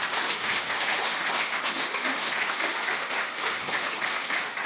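Audience applauding, many people clapping at once at a steady, even intensity.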